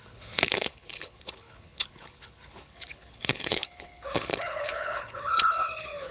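Several crunching bites into the kernels of a raw purple corn cob. In the second half a rooster crows once, a call of about two seconds that falls in pitch at its end.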